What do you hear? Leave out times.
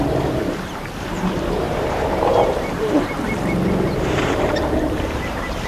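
African elephants trumpeting and squealing in a string of separate calls.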